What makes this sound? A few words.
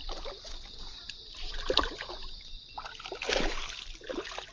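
fish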